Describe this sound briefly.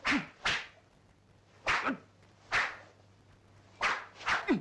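Sharp whooshes of a broadsword slashing through the air in a kung fu routine, a dozen or more in quick, uneven succession, some sweeping down in pitch.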